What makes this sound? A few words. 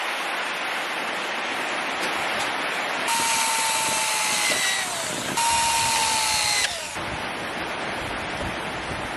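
power tool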